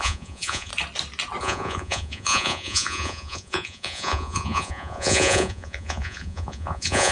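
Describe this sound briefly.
Close-up mukbang eating sounds.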